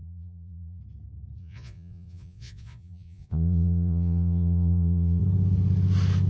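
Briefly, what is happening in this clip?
Metal hand tools clinking and clicking sharply now and then under the car over a low steady hum.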